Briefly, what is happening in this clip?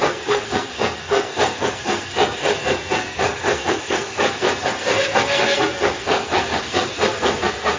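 Steam locomotive pulling away, its exhaust beats growing louder and quickening as it gathers speed, over a steady hiss of steam.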